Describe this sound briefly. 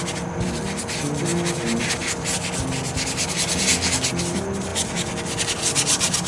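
Paintbrush scrubbing acrylic paint onto a canvas in short, quick strokes, faint and scratchy.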